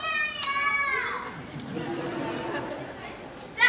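Children's voices in a hall: a child's long, high-pitched shout that falls in pitch and ends about a second in, followed by lower talking from the child actors.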